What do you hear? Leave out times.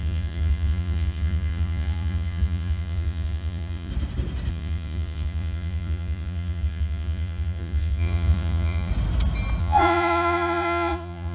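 Diesel freight train rolling past with a steady low rumble.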